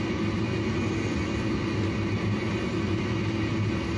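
Steady hum and hiss of neonatal intensive-care equipment, the incubator and the infant's CPAP breathing circuit running continuously, with a low hum underneath.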